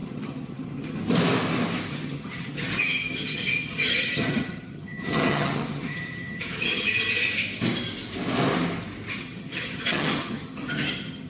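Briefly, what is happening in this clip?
Cups, glassware and utensils clinking and knocking in a run of separate hits as baristas work behind a café bar.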